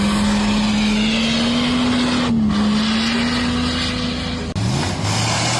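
Off-road vehicle engine running steadily under load; about four and a half seconds in its pitch falls to a much lower steady note.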